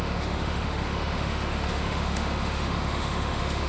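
Several vintage Minneapolis-Moline tractor engines running steadily at low speed, a deep, even engine rumble close by.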